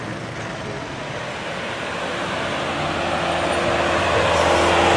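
Lamborghini Aventador LP700-4 Roadster's V12 engine running steadily at low revs, growing louder over the second half as the car rolls past close by.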